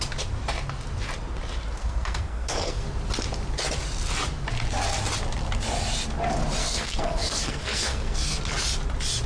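Repeated short rustling and scraping strokes of hand detailing work on a car's bodywork, irregular and coming faster in the second half, over a steady low rumble.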